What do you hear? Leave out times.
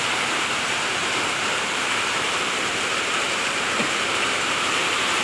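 Steady rain falling on corrugated roof sheets, an even, unbroken hiss.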